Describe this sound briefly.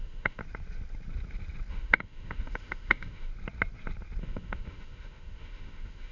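Mountain bike riding downhill on a rough dirt and stony trail: a steady low rumble of wind and tyres on the ground.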